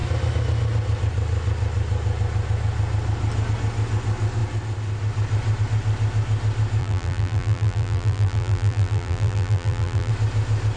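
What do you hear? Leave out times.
A 2018 Porsche 718 Cayman GTS's turbocharged flat-four running through a Soul Performance sport-catalyst downpipe and X-pipe exhaust.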